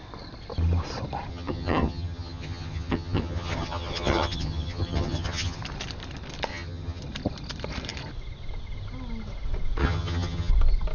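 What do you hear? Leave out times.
Night insects chirping steadily in high, pulsing trills.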